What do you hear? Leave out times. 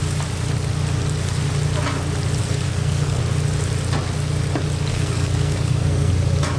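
Dried bugak slices deep-frying in a stainless-steel tray of hot oil: a steady sizzling hiss as the slices puff up, with a few light clicks as a wire skimmer stirs them. A steady low hum runs underneath.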